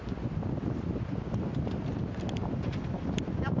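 Wind rumbling on the microphone, a steady low noise, with a few faint sharp clicks.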